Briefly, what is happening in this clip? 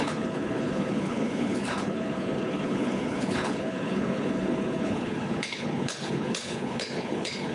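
Gas forge running with a steady rushing noise while a steel sword blade heats.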